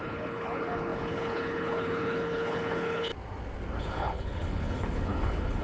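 A vehicle horn held on one steady tone for about three seconds, cutting off suddenly, over road traffic; after it, a low rumble of wind and engine.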